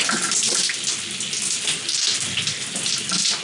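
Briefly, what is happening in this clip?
Shower running, water spraying and spattering with an irregular splashing.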